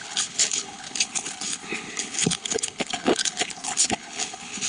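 Strips of sticky tape handled and pressed down on a cutting mat: scattered small clicks and crackles, with one louder knock about two and a half seconds in.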